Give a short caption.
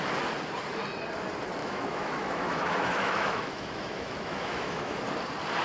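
Steady rushing, rustling noise from a camera microphone carried in a jacket pocket while walking, with swells now and then.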